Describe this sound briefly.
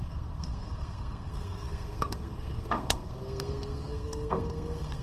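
Glazed pig snouts sizzling faintly on hot gas-grill grates, with a few sharp clicks of the basting brush and fork against the grates.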